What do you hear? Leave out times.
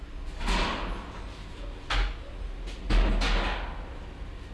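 Knocks and clatters of a baker working at a clay tone oven.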